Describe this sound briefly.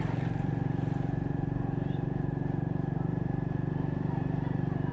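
Small vehicle engine running steadily while riding along a street, with a faint high whine above it.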